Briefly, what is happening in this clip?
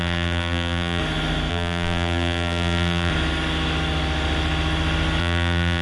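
Blackhawk 125 paramotor's two-stroke engine and propeller running steadily under power during a climb.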